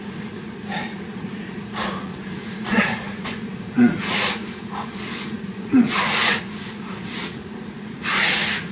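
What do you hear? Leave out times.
A man's forceful breathing during burpees.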